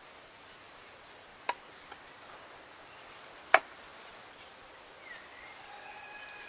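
Large kitchen knife knocking on a wooden cutting board while slicing vegetables: a few sharp separate knocks, the loudest about three and a half seconds in, over a quiet steady background.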